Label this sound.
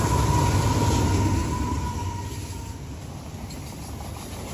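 freight train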